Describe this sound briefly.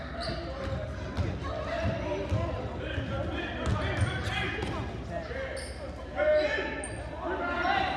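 A basketball being dribbled on a gym court during play, a series of short bounces echoing in the large hall, over a steady background of indistinct voices from players and spectators.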